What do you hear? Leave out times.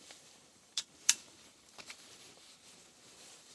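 Scattered clicks and knocks of metal hand tools against a Headshok fork's telescoping unit as it is worked on by hand.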